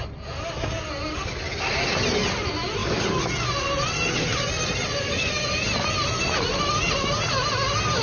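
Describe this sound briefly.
Traxxas TRX-4 RC crawler on a freshly rebuilt transmission, its small electric motor and gears whining as it crawls.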